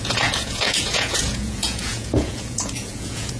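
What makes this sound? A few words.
wrapping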